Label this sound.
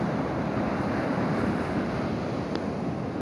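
ocean waves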